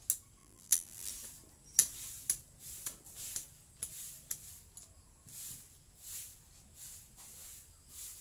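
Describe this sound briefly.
A short-handled hand hoe chopping and scraping into loose garden soil.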